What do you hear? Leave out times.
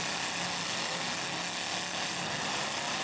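Demolition derby cars' engines running loudly and continuously, with drivers repeatedly revving up and down.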